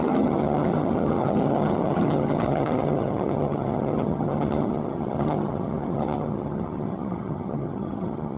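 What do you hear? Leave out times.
Odakyu 60000 series MSE Romancecar rolling past along the platform, wheels running on the rails.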